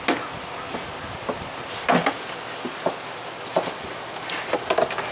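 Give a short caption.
Plastic air filter housing on a 2007 Toyota Highlander being bent open and the pleated air filter pulled out: a series of sharp plastic clacks and knocks.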